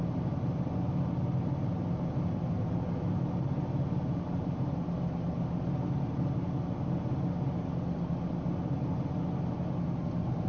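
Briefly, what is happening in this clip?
Car driving at highway speed, heard from inside the cabin.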